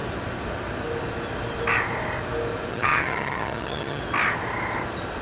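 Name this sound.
bird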